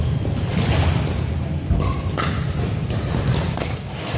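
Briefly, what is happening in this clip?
Echoing gym sound of indoor pickleball: a dozen or so irregular sharp pops and knocks of plastic balls on paddles and the hardwood floor, a few short sneaker squeaks, and faint distant voices over a steady low hum.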